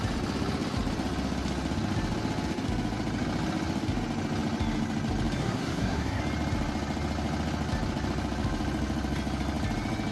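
A walk-behind tractor's single-cylinder engine running steadily at idle with a fast, even clattering beat.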